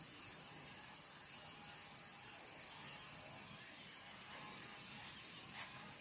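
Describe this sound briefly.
Steady, high-pitched chorus of insects, crickets trilling without a break.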